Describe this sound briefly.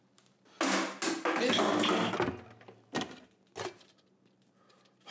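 Empty plastic water bottle being handled: a string of crinkles, knocks and clicks.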